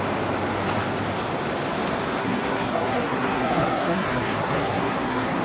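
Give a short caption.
Steady city street noise: a constant wash of traffic.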